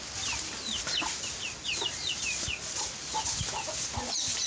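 Chicks peeping faintly: a quick series of short, high, falling chirps, several a second, with a brighter burst of high calls near the end.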